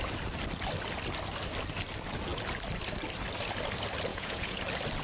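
Shallow river water rushing and rippling over a riffle, with wind buffeting the microphone.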